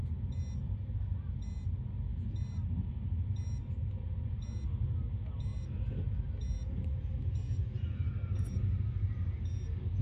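Shatabdi Express passenger coach running at about 130 km/h, heard from inside as a steady, heavy low rumble. Short high-pitched chirps repeat about once a second over it.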